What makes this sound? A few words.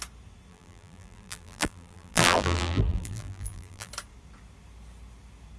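rifle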